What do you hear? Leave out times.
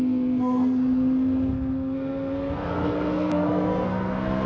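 Sports car engine heard from inside the cabin while lapping a racetrack, its note climbing steadily under acceleration and jumping in pitch several times as it changes gear.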